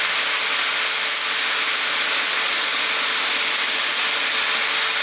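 Power drill running steadily at constant speed, its bit held in the side hole of a burning log to force air into the fire of a makeshift log forge: an even hiss with a faint steady hum.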